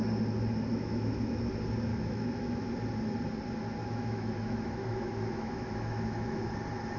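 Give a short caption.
Cockpit noise of an A-10 Thunderbolt II in aerobatic flight: a loud, steady rush of airflow with the whine of its twin TF34 turbofan engines.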